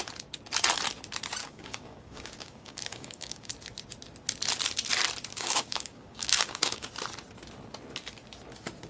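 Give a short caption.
Foil wrappers of trading-card packs crinkling and tearing open, in irregular bursts of crackle with short quiet gaps between.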